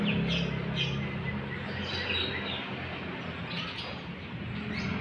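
A chorus of many caged songbirds chirping and calling over one another in quick, short notes.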